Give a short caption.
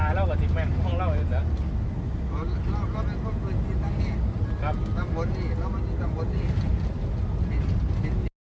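Steady low rumble of a van's engine and road noise heard from inside the cabin.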